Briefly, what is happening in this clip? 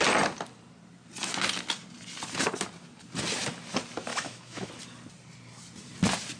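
Close-up handling of a zippered hard-shell suitcase and clothes being packed: irregular rustling, scraping and zipper sounds.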